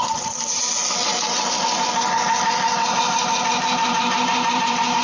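Small belt-driven milling machine running steadily, its electric motor and spindle giving a constant hum with a steady higher tone; the level falls somewhat near the end.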